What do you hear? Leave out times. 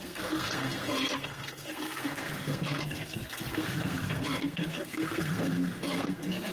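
Cast-iron hand pump being worked, water gushing from its spout into a metal pot.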